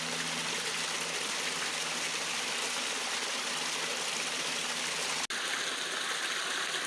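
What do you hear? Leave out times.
Small creek waterfall: thin streams of water pouring over rocks and splashing steadily into a shallow pool.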